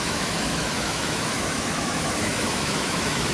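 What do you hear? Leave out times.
Waterfall pouring onto rock and into a shallow pool: a steady, even rush of falling water.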